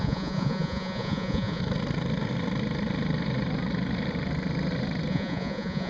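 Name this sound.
go-kart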